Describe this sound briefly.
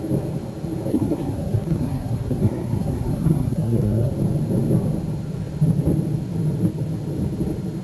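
Thunder from a close cloud-to-ground lightning strike.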